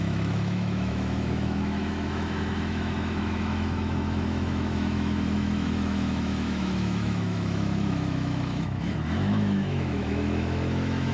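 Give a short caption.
Bus engine heard from inside the bus, running steadily.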